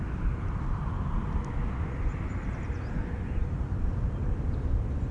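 Wind buffeting the boat-mounted camera's microphone: a steady low rumble.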